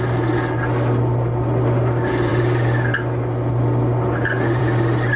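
Drill press running at a slow speed, about 500 RPM, with a steady motor hum under the rasping of a drill bit cutting into a wooden pen blank. The bit is pulsed into the wood to keep the heat down, so the cutting sound eases and picks up a few times.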